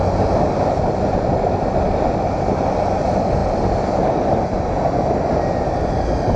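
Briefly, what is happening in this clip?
Motorcycle engine running under way, its note stepping up and down as it accelerates and shifts through the gears, with a steady rush of wind and road noise over it.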